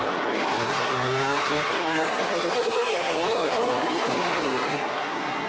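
No-prep drag race car running a full-throttle pass, its engine note climbing and bending as it accelerates, then easing off a little near the end as the car pulls away down the track.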